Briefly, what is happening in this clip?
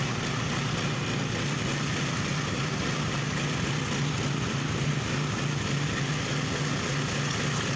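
Small engine of a walk-behind concrete power trowel running steadily as its rotating blades float fresh concrete, with an even low hum.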